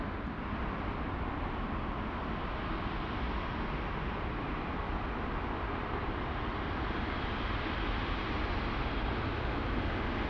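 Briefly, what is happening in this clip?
Airbus A350-900's Rolls-Royce Trent XWB turbofans running at low taxi thrust: a steady rumble and hiss.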